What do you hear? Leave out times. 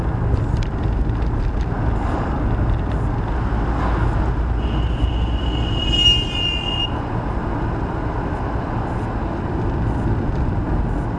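Steady low rumble of a car being driven, engine and tyre noise heard from inside the cabin through a dashcam microphone.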